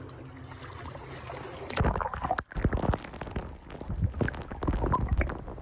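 Sea ambience, then a splash about two seconds in as a phone is plunged under the surface. After that the sound turns dull and muffled, with underwater gurgling, sloshing and irregular knocks.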